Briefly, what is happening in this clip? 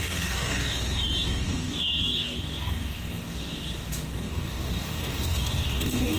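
Street traffic running steadily, with vehicle horns honking.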